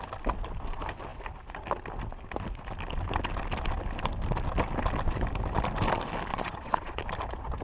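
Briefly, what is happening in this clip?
Mountain bike descending a loose rocky trail: tyres crunching and clattering over stones, with a continuous rapid rattle of knocks from the bike and a heavy low rumble.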